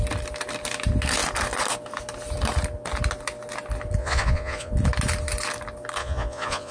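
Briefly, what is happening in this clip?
Origami paper being folded and creased by hand.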